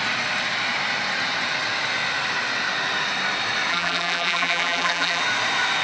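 HO scale model diesel locomotives running along the track with a steady whirring hiss, growing a little louder near the end as a locomotive passes close.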